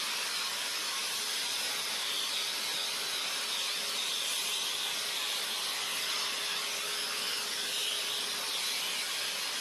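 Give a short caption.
Handheld steam cleaner hissing steadily as it jets steam onto fabric upholstery, with a faint steady hum beneath the hiss.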